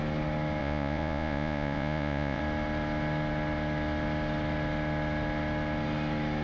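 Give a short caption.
Speedboat engine running steadily at speed.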